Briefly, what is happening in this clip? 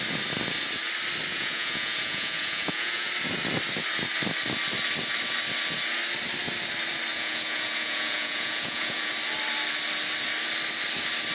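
Angle grinder with an abrasive disc grinding a steel knife blade: a loud, steady hiss over the motor's whine.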